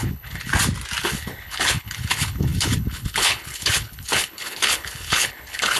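Footsteps of a hiker climbing stone steps, a quick run of scuffing treads about two to three a second, over a low rumble.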